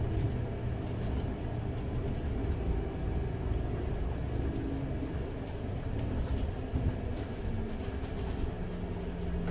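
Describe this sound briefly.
Scania OmniLink three-axle bus's diesel engine running under a low rumble.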